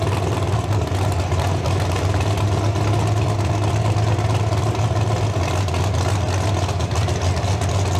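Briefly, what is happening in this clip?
Big-tire drag race car engines idling loudly and unevenly at the starting line.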